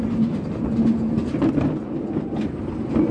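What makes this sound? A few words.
miniature train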